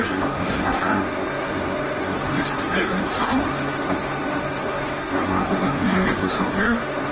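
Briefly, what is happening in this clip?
Steady background hiss and hum with scattered small clicks and knocks as hands work on the metal amplifier chassis, its fuses and its test leads.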